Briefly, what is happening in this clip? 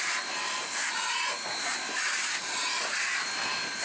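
Two 2-8-2 Mikado steam locomotives, Valley Railroad No. 40 and No. 3025, moving slowly as a doubleheader: steady steam hissing with repeated sharp clanks and knocks from the running gear.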